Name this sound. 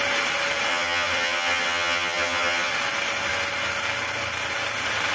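welding arc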